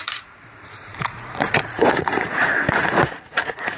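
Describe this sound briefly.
A cardboard shipping box being opened by hand: cardboard flaps scraping and rustling in irregular bursts, with sharp snaps and crackles.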